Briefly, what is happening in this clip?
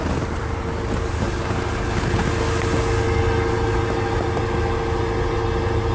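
A vehicle engine running steadily at idle.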